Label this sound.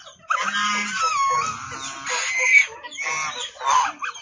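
goose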